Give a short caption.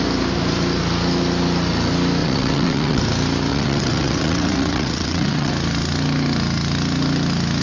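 Troy-Bilt Storm 2410 snow blower's single-cylinder four-stroke engine running steadily, shortly after a cold start.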